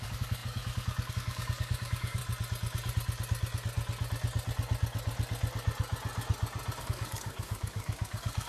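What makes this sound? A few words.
motorcycle engine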